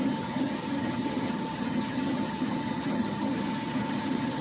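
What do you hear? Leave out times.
GS260 automatic metal-cutting band saw running steadily as its blade cuts through a clamped workpiece, a constant whine over the drive's hum.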